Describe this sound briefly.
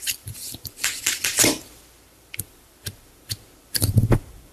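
Plastic makeup compacts, cases and tools handled over a glass dish: irregular sharp clicks and taps in short clusters.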